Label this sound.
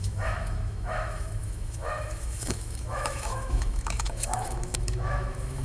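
dog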